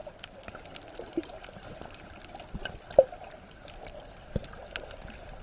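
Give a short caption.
Underwater sound heard through a GoPro's waterproof housing.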